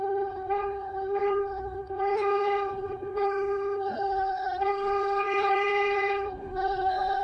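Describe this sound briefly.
Diesel locomotive horn sounding a long series of blasts of varying length, separated by short gaps. A steady low tone holds through most blasts while higher tones cut in and out.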